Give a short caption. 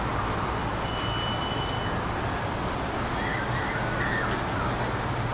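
Steady city ambience: a constant hiss and low hum of distant road traffic.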